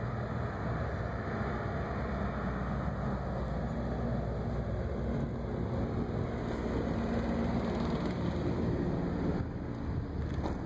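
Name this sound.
traffic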